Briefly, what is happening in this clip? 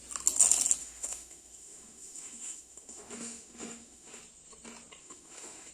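Close-up eating sounds: wet chewing and lip smacking on sauce-coated fried chicken, with sticky clicks as fingers pull the meat apart.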